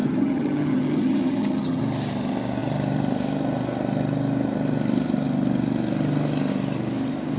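A motor vehicle's engine running steadily, a low drone that shifts slightly in pitch.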